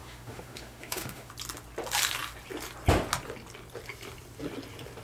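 Eating sounds at the table: wet chewing and slurping of spicy noodles piled on hard-shell tacos, in short irregular bursts, with one louder bump about two and a half seconds in, over a faint steady low hum.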